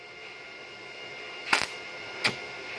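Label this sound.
arc welder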